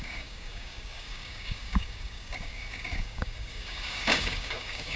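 Toyota 80 Series LandCruiser engine running low and steady as the truck crawls over a rock step, with a few sharp knocks and clunks and a brief hiss about four seconds in.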